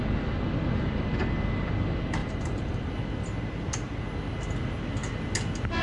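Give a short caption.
Steady train background noise with a few sharp clicks.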